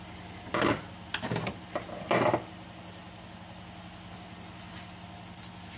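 Red 3D-printed plastic stand pieces handled and set down on a wooden desk: a few light plastic knocks, the loudest about two and a half seconds in. Then small clicks and ticks as a sheet of stick-on rubber feet is handled, over a steady low hum.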